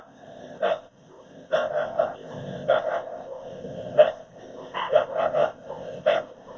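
A dog barking over and over, in quick runs of three or four barks with single barks between them.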